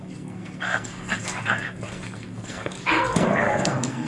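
Small dogs vocalizing as they play and tug at a plush lobster slipper, louder from about three seconds in.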